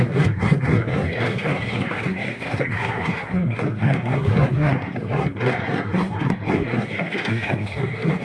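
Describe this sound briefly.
Rock crusher running and crushing stone: a dense, continuous clatter of rock breaking and rattling over the steady drone of the machine.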